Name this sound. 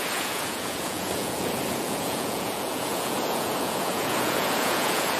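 ocean waves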